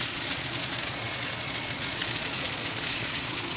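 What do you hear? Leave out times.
Ribeye steak searing in beef tallow in a very hot, smoking pan: a steady, even sizzle.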